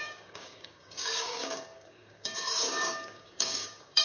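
Metal ladle scraping around an aluminium kadai, stirring thickening rava kichadi that is still cooking. It comes as a run of separate scrapes, roughly one a second, each with a slight metallic ring.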